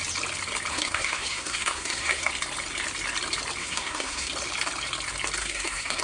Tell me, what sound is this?
Village foutain-1
A village foutain well nearby. Distant voices of children. A car drives by.
ambiance, field-recording, spring, village-fountain, village-noises